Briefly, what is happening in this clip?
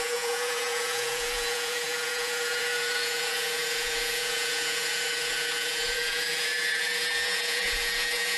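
KitchenAid stand mixer running on high with its wire whisk, beating heavy cream toward stiff peaks.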